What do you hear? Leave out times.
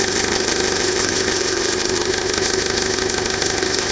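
A 1:10 scale RC truck's electric motor whines, rising and falling in pitch, as it wades through a stream. A sudden cut brings a steady film-projector whirr.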